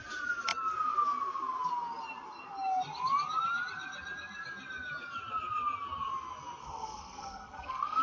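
An emergency siren wailing: a single tone that sweeps up quickly and slides slowly back down, about once every four to five seconds. A sharp click is heard about half a second in.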